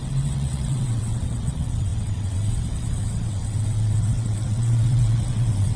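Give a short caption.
Low, steady drone of vehicle engines from road traffic, with its pitch shifting slowly.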